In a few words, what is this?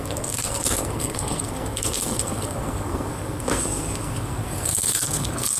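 crackling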